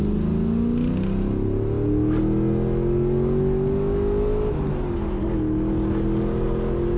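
Chevrolet Camaro SS V8, fitted with heads, cam and a Magnaflow cat-back exhaust, heard from inside the cabin while being driven. It pulls with its pitch slowly rising, drops about five seconds in, then runs steady.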